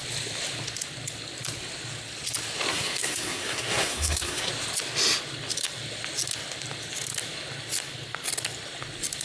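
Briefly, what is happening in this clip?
Knife blade carving a small wooden stick.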